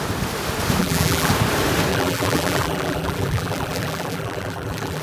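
Wind buffeting the microphone over the wash of small waves on open sea water. The hiss of the water swells about one and a half seconds in and then eases.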